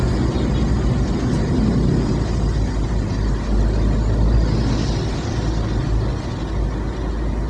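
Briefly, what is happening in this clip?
Low, steady rumble of a car's engine and tyres on the road while driving, heard from inside the car, swelling a little now and then.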